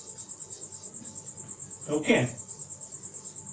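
A steady, high-pitched pulsing trill, about seven pulses a second, runs under the room tone throughout, insect-like in character. A man says "okay" about two seconds in.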